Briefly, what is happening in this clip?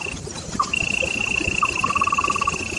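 A chorus of small calling animals.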